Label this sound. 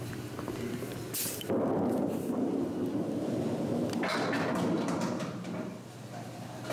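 bowling ball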